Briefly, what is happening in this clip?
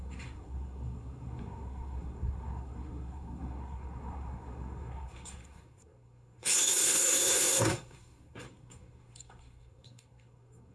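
DeWalt cordless drill driving screws through a plywood top into the box sides.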